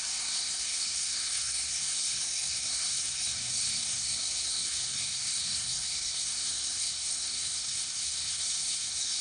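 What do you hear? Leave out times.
Quanta three-pawl rear fat-bike hub freewheeling as the spun rear wheel coasts, its pawls clicking too fast to count and blending into a steady ratcheting buzz.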